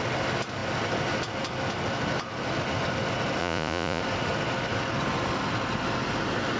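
1996 Ford F-150's engine idling steadily, heard close up under the open hood. It runs nice and quiet, its exhaust leaks repaired: the passenger-side manifold's broken bolts were drilled out and the manifold-to-downpipe studs replaced.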